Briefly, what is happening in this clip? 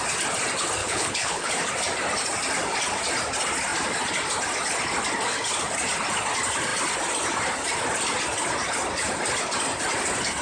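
Powerloom weaving: a loud, steady, rapid mechanical clatter of the loom's working parts that runs on without a break.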